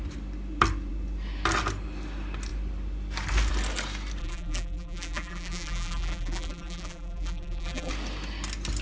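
Table knife spreading Nutella across a sheet of pastry dough: soft scraping, with scattered light clicks and taps of the blade.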